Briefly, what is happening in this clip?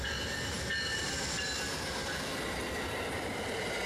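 Amtrak passenger train of stainless-steel Amfleet coaches passing close by at speed.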